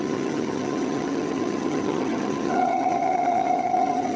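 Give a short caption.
Nagoya Municipal Subway Tsurumai Line train at the station platform, a steady loud rumble throughout.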